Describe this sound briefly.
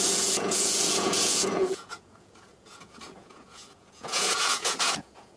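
Sandpaper held against a spinning oak disc on a wood lathe.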